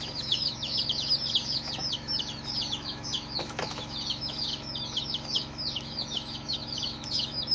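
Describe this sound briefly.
A flock of six-day-old chicks peeping without pause.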